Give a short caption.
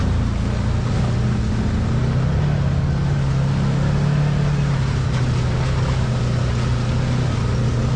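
Can-Am Maverick X3 side-by-side's three-cylinder engine running under way on a rough trail, mostly at a steady pitch.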